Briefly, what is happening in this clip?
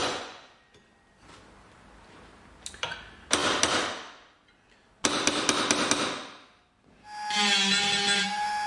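Hammer blows on a steel pin punch held against the Vespa GS 150's gear cluster clamped in a vise, some blows in quick pairs or triples, with the steel gear ringing after each.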